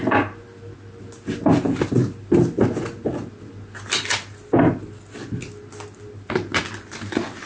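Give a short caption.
A deck of tarot cards being shuffled and handled: a string of irregular taps and slaps of the cards.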